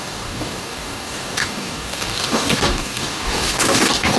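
Refrigerator freezer door thudding shut about three seconds in, then a cluster of clicks and rattles near the end as the fridge door is pulled open.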